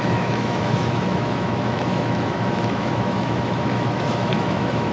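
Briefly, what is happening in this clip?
Steady room noise through the meeting's microphone feed: an even hiss and low hum with a thin, constant high whine, unchanging throughout.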